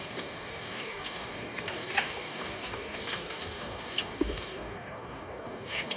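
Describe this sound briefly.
Insects droning steadily at a high, even pitch, with scattered faint short clicks throughout.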